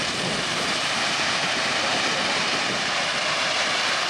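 Fireworks firing in a dense, continuous barrage of small sparking effects, heard as a steady rushing hiss with no separate bangs.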